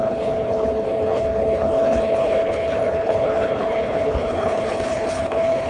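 Model trains running on a large layout: a steady electric hum with two held tones over a low rumble, with a few faint clicks.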